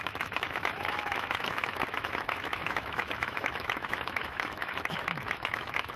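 Large crowd applauding, many hands clapping steadily.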